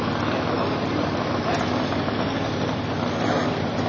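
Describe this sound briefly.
An engine idling steadily at an even pitch, with wind noise on the microphone.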